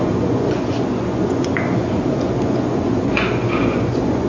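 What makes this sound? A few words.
handling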